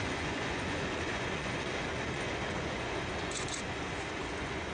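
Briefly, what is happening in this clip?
Class 37 diesel-electric locomotive, with its English Electric V12 diesel engine, running through a station without stopping.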